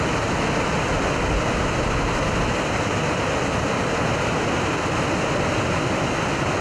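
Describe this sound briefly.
Typhoon-swollen, muddy river in flood churning over and below a weir: a loud, steady rush of turbulent water.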